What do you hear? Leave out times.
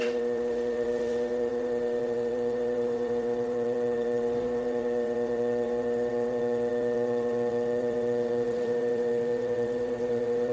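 Electric potter's wheel motor running at a constant speed, a steady electric hum.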